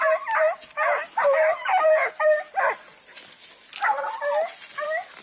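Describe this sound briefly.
Hounds barking in short, high-pitched yelps, fired off in quick runs.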